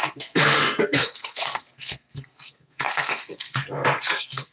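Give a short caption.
Foil wrappers of Upper Deck Series 1 hockey card packs crinkling and tearing as the packs are handled and opened, in irregular short bursts of rustling.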